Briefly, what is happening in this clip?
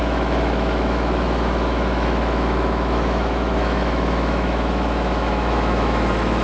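Compact tractor engine running steadily under load, driving a PTO-powered WG24 stump grinder whose spinning 24-inch flywheel is chewing into a cedar stump.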